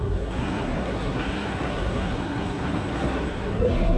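Steady rushing noise inside a moving cable car gondola, even and unchanging.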